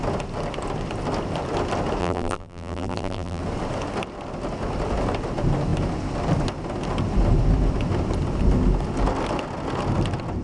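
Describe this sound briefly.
Steady heavy rain pouring down during a thunderstorm, with thunder rumbling low underneath, strongest late on.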